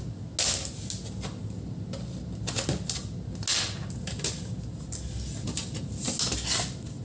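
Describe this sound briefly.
Irregular clicks, taps and knocks from an HP EliteBook 840 G3 laptop being taken apart by hand: a small screwdriver working the bottom-cover screws, and the plastic and metal case parts and keyboard being lifted, pried and set down. The clicks come in busy clusters with short quiet gaps between them.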